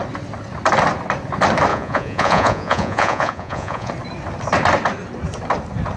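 Flamenco dancers' heeled shoes stamping and clicking on wooden decking, in quick rhythmic bursts that start about half a second in and come and go.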